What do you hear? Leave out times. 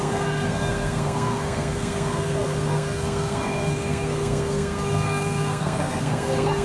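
Laser cutting machine running as it cuts fabric, a steady hum at an unchanging pitch, with faint voices in the background.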